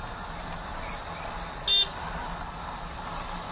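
Motorcycle running along the road at steady speed, with steady engine and wind noise, and one short, loud horn beep about one and a half seconds in.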